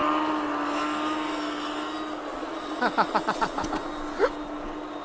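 Snowmobile engine running at a steady pitch and slowly fading as it pulls away across the frozen lake, with a brief rapid stutter and one quick rising note near the middle.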